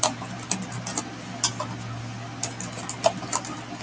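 Computer keyboard typing: irregular quick key clicks, with a faint steady hum underneath.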